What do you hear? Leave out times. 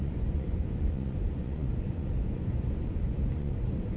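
Steady low rumble of engine and air noise inside the cabin of an Airbus A319 airliner.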